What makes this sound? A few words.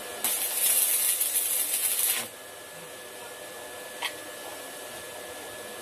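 arc welder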